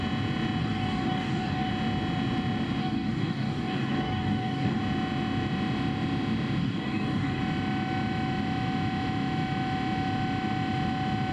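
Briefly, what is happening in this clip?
Boeing 777-300ER in flight heard from inside the cabin beside its GE90-115B turbofan: a steady rush of engine and air noise with a steady high whine from the engine.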